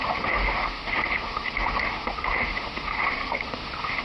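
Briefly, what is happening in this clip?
Small waves lapping and splashing against a plastic kayak hull.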